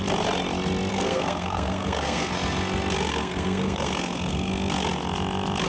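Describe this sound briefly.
GreenMech SafeTrak 220 wood chipper, with its four-cylinder engine running steadily under load, chipping logs fed through the infeed. A steady engine drone sits under a chipping noise that rises and falls.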